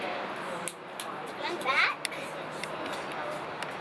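A small child's brief high-pitched shout, rising in pitch, about two seconds in, over a steady outdoor hiss, with a few light sharp taps.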